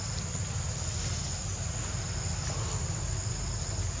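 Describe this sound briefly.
Insect chorus.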